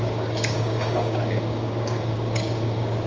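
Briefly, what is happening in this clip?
Metal spoon and fork clinking and scraping against a plate during a meal, in irregular sharp clicks, over a steady low hum.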